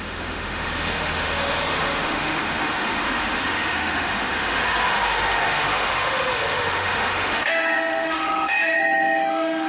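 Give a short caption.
Bells ringing.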